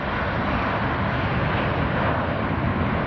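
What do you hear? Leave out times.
Airbus A380-800 four-engine jet running at takeoff thrust through its takeoff roll and climb-out, a loud steady roar.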